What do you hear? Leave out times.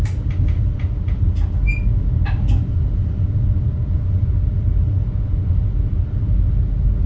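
Steady low rumble of a train heard from inside the driver's cab, with scattered light clicks and a few brief squeaks.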